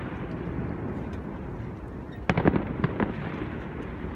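Fireworks bursting: a quick cluster of about four sharp bangs about two and a half seconds in, each trailing off in a rolling echo, over a steady low background rumble.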